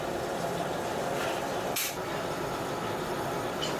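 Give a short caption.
Gear hobbing machine running steadily as its hob cuts helical teeth into a green gear blank.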